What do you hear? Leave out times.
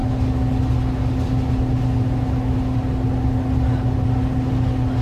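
Steady low machine hum with one constant pitched tone, even in level throughout.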